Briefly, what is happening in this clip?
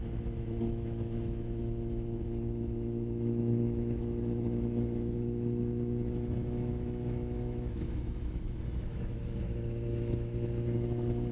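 Sport motorcycle engine running steadily while cruising, heard from the rider's position with wind noise over the microphone.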